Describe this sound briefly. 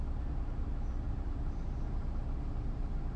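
City bus engine running with a steady low rumble, heard inside the cabin from the rear seat, its loudness unchanging throughout.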